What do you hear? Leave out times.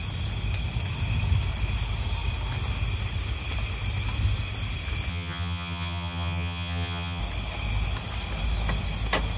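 Night insect chorus of crickets: several steady high-pitched trills.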